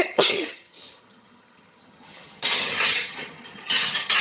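A woman sneezes once, a loud "ah-choo" with a falling voice, just after the start. A couple of seconds later come several short, hissy noises.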